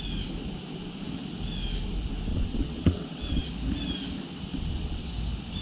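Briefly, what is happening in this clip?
Evening insect chorus at the water's edge: a steady high-pitched trill of crickets.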